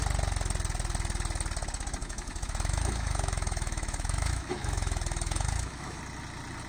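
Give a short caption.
Massey Ferguson tractor's diesel engine running; its sound drops away and comes back several times.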